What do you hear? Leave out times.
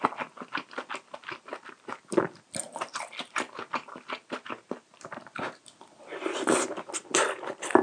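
Close-miked eating sounds of a man eating dumpling hot pot.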